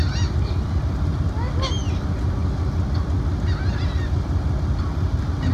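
Gulls giving short, arched cries a few times over a steady low rumble.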